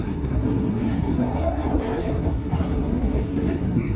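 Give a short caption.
Comeng electric suburban train running along the line, heard from inside the carriage: a steady rumble of wheels on rail with light clickety-clack.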